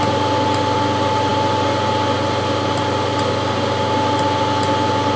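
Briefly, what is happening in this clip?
Steady hum and hiss of a desktop computer's fan and electrics, with a faint high whine, and a few faint ticks scattered through.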